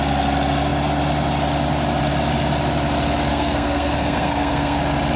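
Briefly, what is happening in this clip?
Ford TW25's six-cylinder turbo diesel running steadily under ploughing load through a straight-pipe exhaust, pulling a four-furrow plough; it grows a little louder as the tractor draws nearer.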